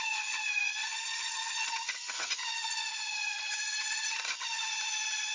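Handheld electric sander running steadily as it sands an aluminium plate, giving a high motor whine. Its pitch dips briefly a couple of times as the pad is pressed harder onto the metal.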